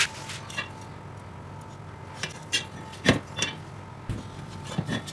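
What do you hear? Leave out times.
Light clicks and metallic knocks from handling tools on a rusty square steel tube: a flat steel bar set down against the tube and a marker and tape measure being handled.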